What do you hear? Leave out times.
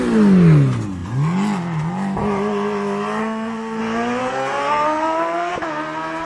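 The Suzuki GSX-R 1000 inline-four motorcycle engine of a Lancia A112 slalom prototype, running hard at high revs.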